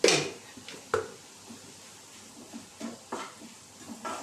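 Wooden spatula knocking and scraping in a frying pan as thick onion-tomato masala is stirred: two sharp knocks within about the first second, the first the loudest, then softer scrapes and taps.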